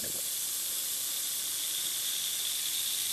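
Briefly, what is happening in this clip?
Compressed-air jet hissing steadily at the lathe's cutting tool, blowing chips off and cooling the cut in place of coolant.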